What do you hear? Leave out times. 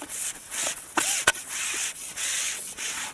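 A series of scraping, rubbing strokes as a landing net's long handle is drawn back in over the fishing platform, bringing the netted bream up onto the box.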